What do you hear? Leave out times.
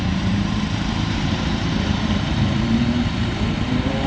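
Several autocross cars racing on a dirt track, their engines revving up and dropping back as they shift and lift for corners, with two or more engine notes overlapping.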